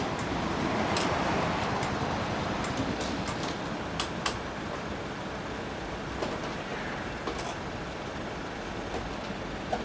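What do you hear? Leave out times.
Road traffic noise.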